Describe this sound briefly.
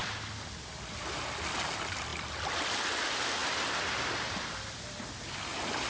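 Small waves lapping onto a sandy beach, each wash a soft rush that swells and fades.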